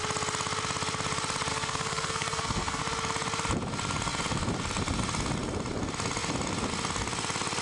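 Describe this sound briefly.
1947 Clifford Mk1 walk-behind tractor's single-cylinder J.A.P. engine running steadily under load as it pulls a plough through the soil.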